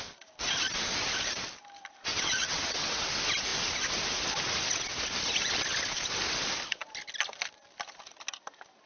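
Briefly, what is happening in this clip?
Angle grinder with a cut-off disc cutting through the rust-rotted steel floor pan of a 1981 Rover SD1. It cuts in bursts.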